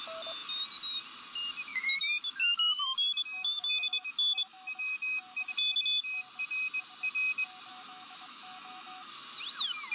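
Super-regenerative one-transistor receiver tuned on the 40-meter amateur band, playing through a small speaker: Morse code signals at several pitches beep on and off over a steady hiss. About nine and a half seconds in, a whistle slides down from very high to low and back up as the receiver is tuned across a signal.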